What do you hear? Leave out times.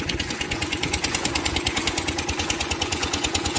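A small fishing boat's motor running steadily, with a rapid, even pulsing.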